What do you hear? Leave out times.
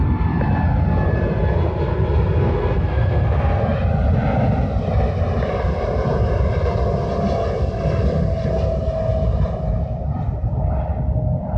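Aircraft passing overhead.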